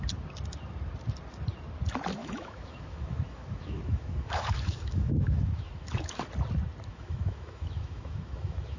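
Hands sloshing and splashing in shallow river water while scooping small pebbles from the stony riverbed, with about four louder splashes over a steady low rumble.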